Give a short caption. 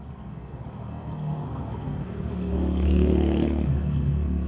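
A motor vehicle passing by.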